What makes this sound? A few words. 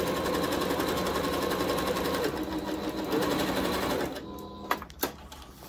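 sewing machine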